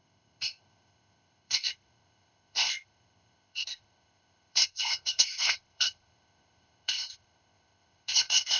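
Metal spoon scraping and clinking against a stainless-steel pan as tomato sauce is scooped out: short separate strokes about once a second, then quicker runs of them about four and a half seconds in and again near the end.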